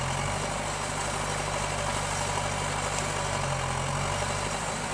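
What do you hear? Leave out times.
Diesel engines of a JCB backhoe loader at work and a farm tractor idling, a steady low engine note that shifts a few times as the backhoe works.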